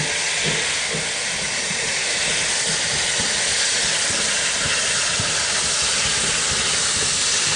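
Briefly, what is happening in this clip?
Norwegian State Railways class 21c steam locomotive No. 376 running in past the platform with a steady, loud hiss of steam that swells as it draws level and passes.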